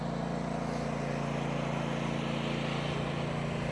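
Cub Cadet zero-turn mower's engine running steadily at a constant speed, an even low hum.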